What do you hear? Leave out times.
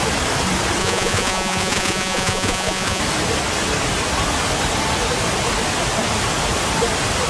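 Man-made waterfalls cascading over artificial rockwork into a lagoon: a steady, even rush of falling water.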